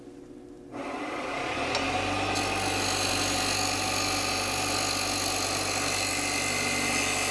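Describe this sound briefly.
Wood lathe turning at about 2500 RPM while a spindle roughing gouge, held on its side with the bevel rubbing, takes a long slicing cut along a cylindrical wood blank: a steady motor hum under the even hiss of the cutting edge shaving wood.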